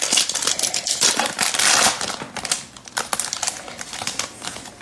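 Foil wrapper of a Mosaic football card pack crinkling and tearing as it is opened, loudest about two seconds in, then fainter rustling as the cards are slid out of the pack.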